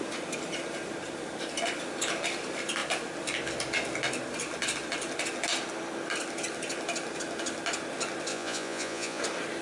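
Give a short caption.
A cat chewing a plastic drinking straw.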